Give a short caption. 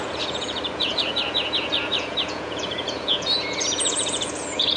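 Several wild birds singing and calling, with rapid trills and repeated short whistled notes that rise and fall, over a faint steady background hum.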